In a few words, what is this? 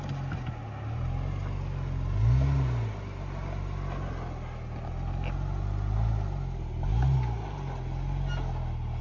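jeep engine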